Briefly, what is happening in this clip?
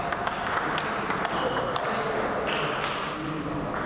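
Table tennis rallies: the ball clicking off the bats and bouncing on the table in quick exchanges, over the background voices and noise of a busy hall.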